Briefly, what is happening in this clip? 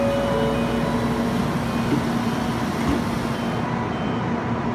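Steady hum and hiss of a Shinkansen train standing at a station platform, with one steady low tone running throughout and faint short high tones coming and going.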